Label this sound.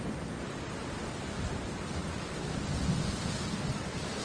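thunderstorm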